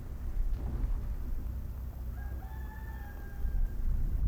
Kondopozhsky District, Republic of Karelia, Russia - Berezovka, quiet countryside
Binaural recordings. I suggest to listen with headphones and to turn up the volume
It was a warm afternoon in Berezovka, near Kondopoga, in the region of Karelia.
Recordings made with a Tascam DR-05 / from Lorenzo Minneci